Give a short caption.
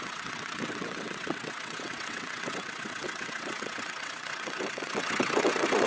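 Vintage Massey Ferguson tractor's engine running as it pulls a mounted plough through stubble.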